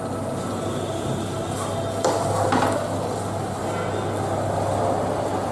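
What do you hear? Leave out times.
Wooden spatula stirring and scraping cooked spinach with peas around a non-stick karahi, over a faint steady sizzle.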